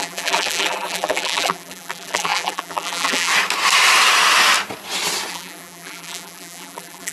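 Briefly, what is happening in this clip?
Cardboard goggle box being handled and opened: a series of light taps and knocks.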